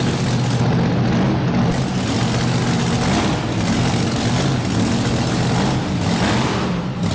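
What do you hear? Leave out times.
Modified 2WD pulling truck's engine idling loudly and steadily while the truck sits stationary.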